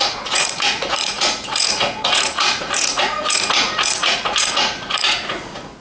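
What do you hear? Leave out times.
Socket ratchet clicking in quick runs as steel bolts on a shop crane's mast and base are run in and tightened, with a few sharp metal knocks between the runs.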